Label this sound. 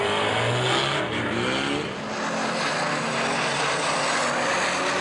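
race car engine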